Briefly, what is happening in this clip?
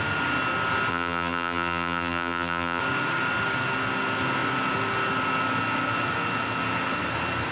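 Electric-motor-driven condenser water pumps running: a loud, steady machine hum with a high whine held throughout.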